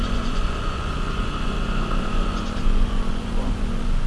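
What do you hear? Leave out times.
Yamaha Aerox scooter's single-cylinder engine running as it climbs a steep lane, with wind rumble on the microphone. The engine note drops and picks up again a few times as the throttle changes.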